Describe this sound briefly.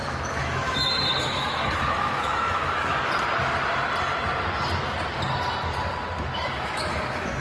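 Basketball game in a gym: a ball being dribbled on the court, with voices and room noise echoing in the hall.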